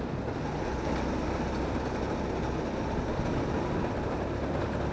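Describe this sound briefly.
Onboard sound of a drift kart driving around a concrete track: a loud, steady rumble of the kart's motor and tyres, with a faint whine.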